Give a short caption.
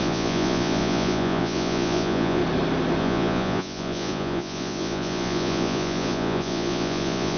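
3M Performance spray gun hissing steadily as it sprays lacquer, the high part of the hiss dropping away briefly several times, over a steady low hum.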